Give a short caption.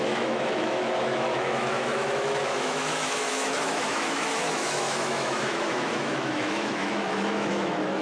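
IMCA Stock Cars' V8 engines racing around a dirt oval, heard from the grandstand, their note rising and falling through the turns.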